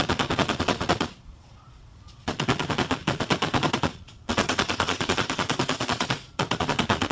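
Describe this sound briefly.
Body hammer rapidly tapping on the steel door panel of a Kia Soul, in fast runs of sharp metallic taps broken by short pauses: tapping down raised high spots to bring the dented body line back into shape.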